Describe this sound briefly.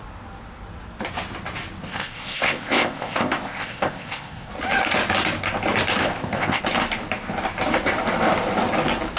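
Dry cat food rattling into a bowl as it is poured from a crinkling plastic bag, with a couple of sharp clinks along the way.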